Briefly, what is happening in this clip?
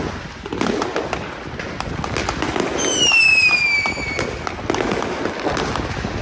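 Many fireworks going off at once: a steady barrage of bangs, pops and crackling.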